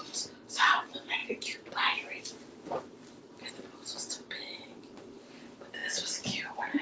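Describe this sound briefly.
A woman whispering on and off, over a steady low hum.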